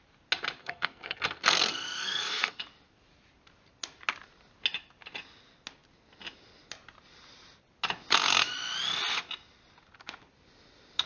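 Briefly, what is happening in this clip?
Metal clinks and taps of a wrench on a steel bolt and nut.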